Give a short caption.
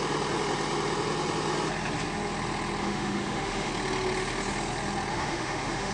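Diesel engine of a Case 770 backhoe loader running steadily as it digs and loads soil. The engine note shifts a few times as the backhoe arm works, with a tractor engine idling alongside.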